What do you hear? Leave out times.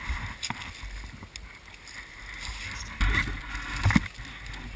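Footsteps and rustling over dry burnt sticks and scrub, with irregular knocks and a low rumble of wind on the microphone.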